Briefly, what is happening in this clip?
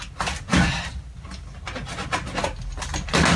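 A large cardboard box being handled while its packing tape is cut with a utility knife: a few short scrapes and knocks of cardboard.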